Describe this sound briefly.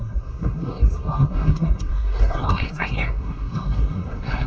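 Steady low wind rumble on the microphone aboard an open boat.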